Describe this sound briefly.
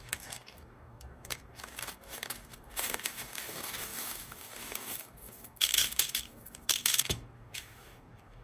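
Plastic bead storage being handled: small zip-lock plastic bags of beads crinkling, with sharp clicks and knocks from clear plastic compartment boxes, in irregular bursts.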